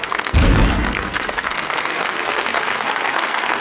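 Audience applauding in a large hall, with a single deep boom about half a second in.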